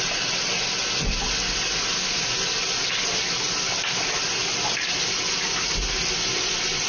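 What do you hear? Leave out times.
Toilet tank refilling through a newly installed Fluidmaster fill valve: a steady hiss of water rushing in and churning, with a few faint knocks.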